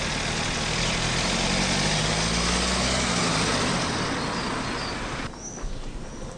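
A road vehicle passing by, its engine and tyre noise swelling to a peak about two and a half seconds in and then fading away. Small high bird chirps near the end.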